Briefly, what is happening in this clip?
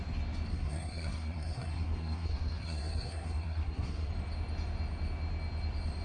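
Indian Railways passenger coaches rolling slowly past, a steady low rumble with thin high squealing tones from the wheels and occasional faint clicks.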